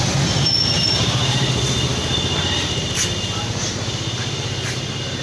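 Car engine running, growing gradually quieter, with a couple of faint clicks.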